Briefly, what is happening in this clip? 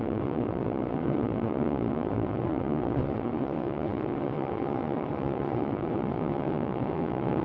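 Steady engine and tyre noise inside a car's cabin while driving at road speed.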